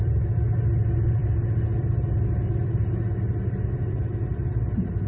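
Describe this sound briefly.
A steady low rumble throughout, in the manner of a running engine.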